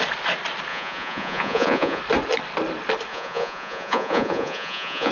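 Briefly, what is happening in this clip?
Potato wedges frying in a pot of hot oil with a steady sizzle, broken by clinks and knocks of a metal spoon and fork against the pot and plate.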